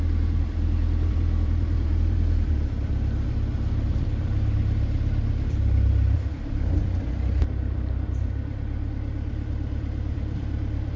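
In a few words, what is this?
boat engine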